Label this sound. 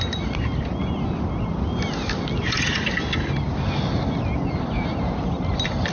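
fishing reel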